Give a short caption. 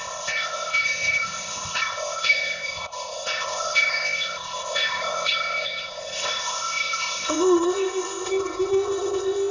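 Monson Railroad No. 3, a 1912 Vulcan two-foot gauge Forney steam locomotive, starting away with steam hissing from its open cylinder cocks.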